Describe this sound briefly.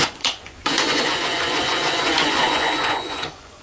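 Cordless impact driver driving the screws of a cabinet pull handle.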